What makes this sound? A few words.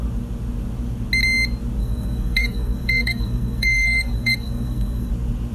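multimeter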